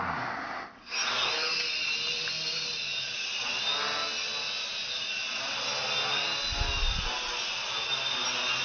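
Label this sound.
quadcopter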